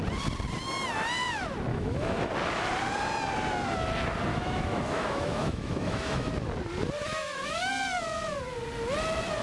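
ImpulseRC Reverb FPV quadcopter's brushless motors whining, the pitch swinging up and down again and again with the throttle, over wind noise on the onboard camera's microphone.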